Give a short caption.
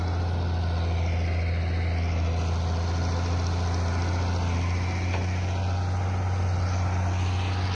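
Ford TW-20 tractor's six-cylinder diesel engine running steadily under load as it pulls a five-shank subsoiler through hard, compacted ground.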